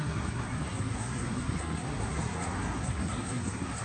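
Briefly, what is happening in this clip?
Outdoor background: a steady low rumble.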